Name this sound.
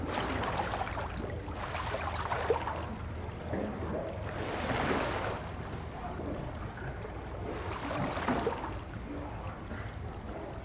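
papermaking mould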